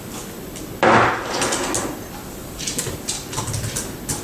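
A single sharp knock about a second in, fading over about half a second, followed from about the middle on by light, irregular clicking of laptop keys being typed on.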